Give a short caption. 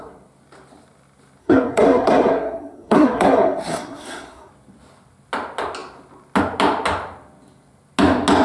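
Carving gouge being driven into cherry wood by strikes on its handle: a series of sharp wooden knocks, each trailing off as the blade cuts, in quick groups of two to four with short pauses between.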